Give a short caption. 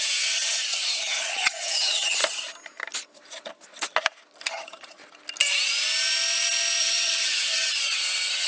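DeWalt sliding compound miter saw cutting a timber knee brace.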